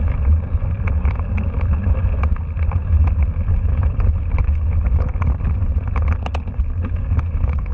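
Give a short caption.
Mountain bike riding over a rough dirt trail, heard from a handlebar-mounted camera: a steady wind rumble on the microphone, with the bike's frame and parts rattling and knocking over the bumps in quick, irregular clicks throughout.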